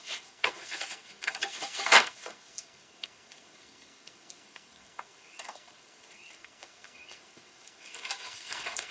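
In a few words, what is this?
bamboo poles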